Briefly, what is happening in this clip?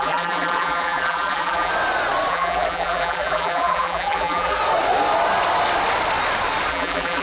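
Small two-stroke chainsaws running, a loud, steady engine noise that holds throughout, with rising and falling pitched sounds over it.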